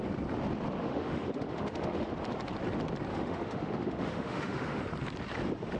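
Wind rushing over the microphone of a camera carried by a skier going downhill, mixed with the hiss and scrape of skis on snow. The noise grows brighter and more scraping from about four seconds in.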